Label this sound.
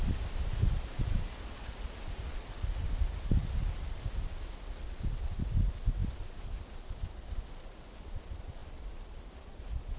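wind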